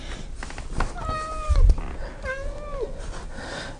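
A cat meowing twice, about a second apart. The second meow curves up and then drops in pitch at its end.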